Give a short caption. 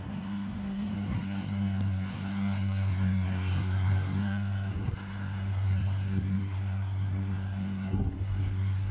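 Tractor engine running steadily under load, driving a front disc mower and a side disc mower through grass, with a deep constant hum.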